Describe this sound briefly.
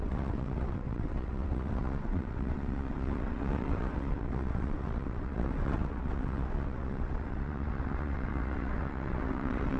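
Yamaha Ténéré 700's parallel-twin engine running steadily while the bike is ridden, its brand-new engine still being run in, under a steady rush of wind and road noise.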